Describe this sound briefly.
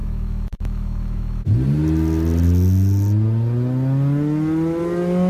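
2000 Honda Prelude's H22A4 2.2-litre VTEC four-cylinder with intake, header and exhaust mods, heard from inside the cabin. It gives a quick rev that falls back toward idle.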